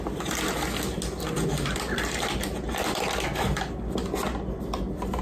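Cardboard cornstarch box and the paper bag inside it being opened by hand: irregular crinkling and small clicks of paper and card, a little louder partway through.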